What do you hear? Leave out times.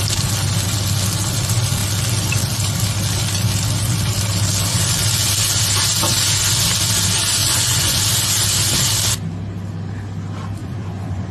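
Sliced red onions and tomatoes sizzling in a frying pan as they are stirred with a wooden spoon, over a steady low hum, with a couple of sharp taps. The sizzle grows louder late on.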